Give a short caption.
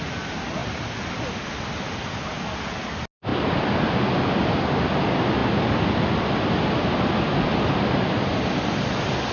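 Steady rush of water pouring over shallow stream cascades.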